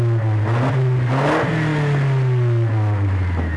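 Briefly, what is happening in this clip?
Mercedes-Benz W204 C250 CGI's turbocharged 1.8-litre four-cylinder, breathing through an aftermarket MEC Design exhaust, is revved again and again at standstill, each blip rising and falling, with sharp cracks near the tops of the revs.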